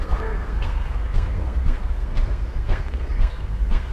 sonopoetic path, Maribor, Slovenia - walking poems
spoken words while walking, distant voices of children playing and parents guarding them